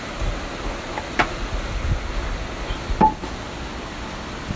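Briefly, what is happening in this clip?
Gear being rummaged and moved around in a pickup truck bed.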